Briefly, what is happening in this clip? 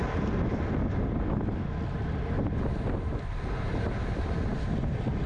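Steady wind rushing over the microphone of a camera riding on a road racing bicycle at race speed.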